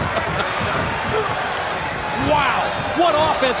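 Arena crowd noise with dull thuds of wrestlers hitting the ring canvas. A man's voice comes in over it about two and a half seconds in.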